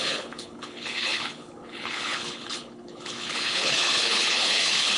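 Adventure Force mini RC truck's small battery-powered electric motor and gearbox whirring as it drives across a laminate floor, in short spurts of throttle at first, then running steadily for the last couple of seconds.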